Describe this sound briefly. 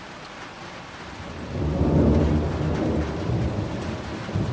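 Steady rain falling.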